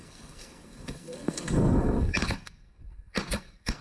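A volley of shotgun fire at ducks flying over the blind: five sharp shots in about a second and a half, in two quick pairs and then one more. A low rumble of movement in the blind comes just before the first shot.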